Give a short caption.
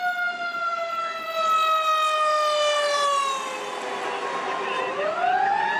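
Fire engine siren sounding as the engine passes close and drives away.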